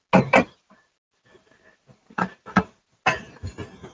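Short knocks and clicks of craft supplies being handled and set down on a table: two sharp knocks close together about a third of a second in, then several softer ones in the second half.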